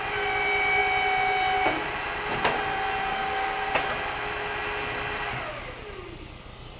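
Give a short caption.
Winton E50 hydraulic tube end former running its hydraulic pump with a steady hum.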